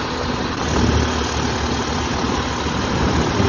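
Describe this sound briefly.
Diesel tractor engines labouring under load while pulling a tractor stuck in deep mud.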